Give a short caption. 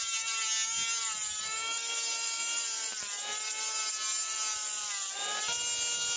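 Electric hand planer running and cutting along a warped square timber to true it. Its motor whine sags in pitch as the blades bite and picks up again several times.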